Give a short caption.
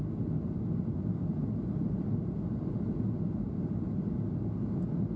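Steady cabin roar of a Boeing 737-700 on its approach descent, heard from a seat over the wing: CFM56-7B engine and airflow noise, heaviest in the low range, with a faint high steady whine.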